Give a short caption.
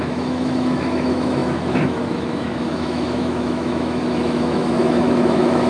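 Cat 330 GC hydraulic excavator's diesel engine running under load.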